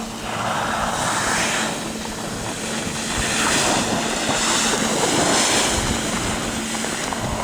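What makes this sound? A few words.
skis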